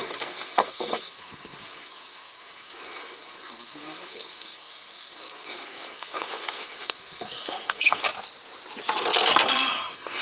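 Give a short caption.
A chorus of insects buzzing in a steady high drone, broken by a few short bursts of noise.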